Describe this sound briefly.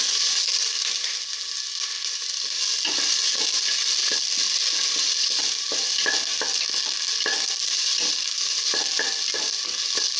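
Sliced shallots sizzling in hot oil in a stainless steel pan as they are stirred and sautéed.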